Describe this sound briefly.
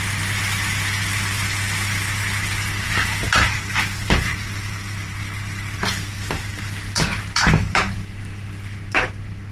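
Diced chicken sizzling in a non-stick frying pan as korma sauce is poured in from a jar. The sizzle dies down as the sauce covers the meat, with scattered clicks and knocks as it is stirred in with a plastic spatula.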